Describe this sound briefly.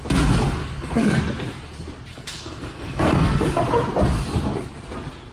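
Boxing gloves landing punches in sparring: several heavy thuds at uneven intervals, each with a short echo.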